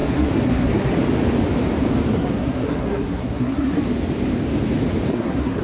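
Ocean surf breaking and washing on a pebble shore, a steady rumbling wash, with wind buffeting the microphone.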